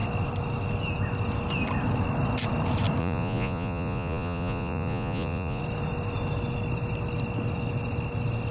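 Summer woodland ambience: a steady high insect drone with a repeating high chirp running through it, and two sharp clicks about two and a half seconds in.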